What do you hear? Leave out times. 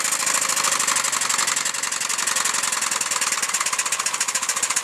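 Quarter-scale steam traction engine running, its exhaust a rapid, even string of beats over a steady hiss.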